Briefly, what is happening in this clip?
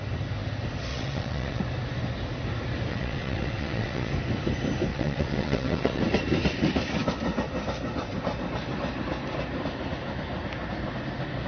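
Metra bilevel commuter train pulling out of the station.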